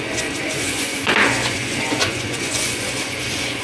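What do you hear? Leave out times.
Kitchen knife knocking against a bamboo cutting board while cutting a sheet of potato mixture into strips.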